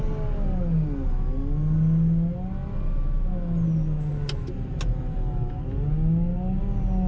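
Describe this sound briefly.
Volvo L60H wheel loader's diesel engine working.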